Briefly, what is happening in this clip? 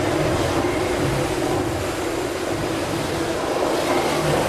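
Gimson steam beam engines running steadily.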